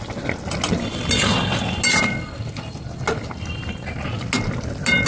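Metal spatula stirring a thick vegetable curry in a metal kadai. It gives soft wet stirring with irregular sharp clinks against the pan, several of which ring briefly.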